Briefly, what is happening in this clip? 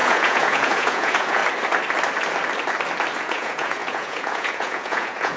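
Audience applauding, many hands clapping at once.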